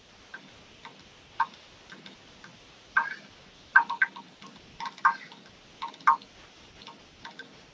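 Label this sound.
clicks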